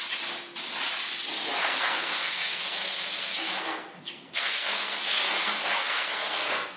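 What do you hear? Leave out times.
Compressed-air gun on a shop air hose, hissing loudly in long blasts with short breaks as it is worked over the car's primed body and door panel.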